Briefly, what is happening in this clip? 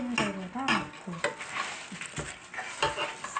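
Metal spoon stirring a thick spice marinade in a glass baking dish, with repeated clinks and scrapes against the glass.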